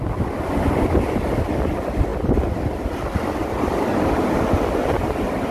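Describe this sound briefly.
Sea surf washing onto a sandy beach, with wind buffeting the microphone.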